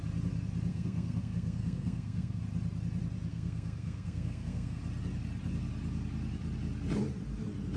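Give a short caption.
A 2011 Yamaha R1's crossplane inline-four engine fires up and idles steadily.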